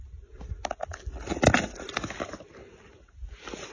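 Irregular crunching and clicking of footsteps on loose stony desert ground, busiest about one to two seconds in.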